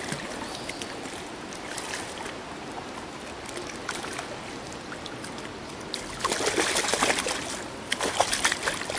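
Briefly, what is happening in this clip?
A hooked trout splashing at the water's surface as it is played on a fly rod and drawn to a landing net, in irregular bursts of splashing.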